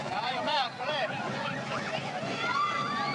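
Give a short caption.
High-pitched voices calling out and shrieking, some held and wavering, over a steady low rumble of a moving amusement-park ride car.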